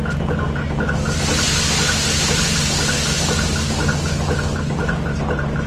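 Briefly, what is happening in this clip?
Milking parlor machinery running steadily: the vacuum system's hum with the milking units' regular pulsation.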